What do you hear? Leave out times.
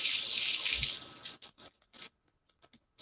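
Consommé-soaked tortillas sizzling as they are laid on a hot Blackstone flat-top griddle, in three bursts.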